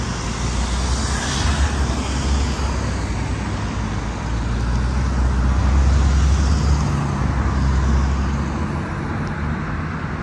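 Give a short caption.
Steady road traffic noise, with passing vehicles swelling louder now and then.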